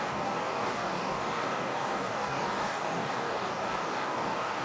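Steady, loud rushing noise of a glass workshop's gas-fired furnace and burners, even throughout with no distinct events.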